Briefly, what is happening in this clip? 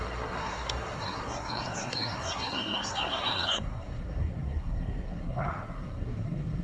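Breeze blowing through trees and across the microphone, with songbirds singing repeated quick chirping phrases.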